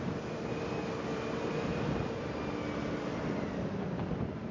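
Heavy military truck's diesel engine running, a steady drone with a few held tones.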